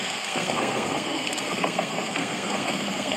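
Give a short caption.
Steady, heavy rainfall, an even rushing hiss of rain.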